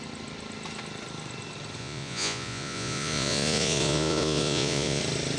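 A motor vehicle's engine passes close by on the street, rising from about three seconds in and fading near the end, over steady street background noise; a single short click sounds a little earlier.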